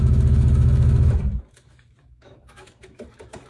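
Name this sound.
sewing machine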